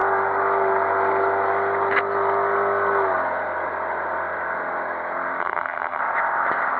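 Yamaha outboard motor running under way on a small inflatable boat, a steady engine note over the rush of water. The note drops lower and softer a little past halfway. A single sharp knock sounds about two seconds in.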